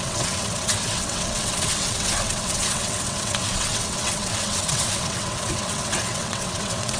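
Fried rice with egg sizzling in a non-stick frying pan as a spatula stirs and tosses it: a steady frying hiss with a few light taps of the spatula against the pan.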